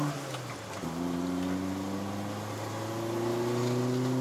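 Toyota AE86's 4A-GEU twin-cam four-cylinder engine accelerating hard through the gears, heard from inside the cabin. The revs drop at an upshift about half a second in, then climb steadily for about four seconds in the next gear, with another upshift right at the end.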